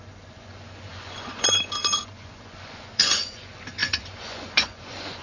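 Metal clinking twice with a ringing tone about one and a half seconds in, then a quick hissing scrape of a striker down a ferrocerium fire steel a second later, throwing sparks that light dry feather-stick shavings, followed by a few small clicks.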